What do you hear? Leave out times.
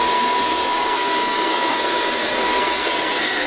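A small electric blower-type motor runs at high speed with a steady whine.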